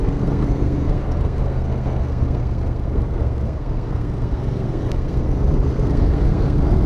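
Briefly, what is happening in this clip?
Royal Enfield Interceptor 650's parallel-twin engine running at a cruising pace, its note rising and falling a little with the throttle, under wind noise on the microphone.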